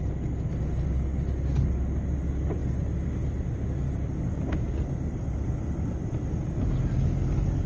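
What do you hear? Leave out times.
Car driving slowly, its engine and tyres making a steady low rumble heard from inside the cabin, with a faint steady high-pitched hum above it.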